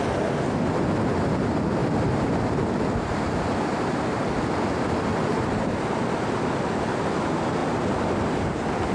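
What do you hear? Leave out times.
Steady, loud rush of a fast mountain stream tumbling over rocks.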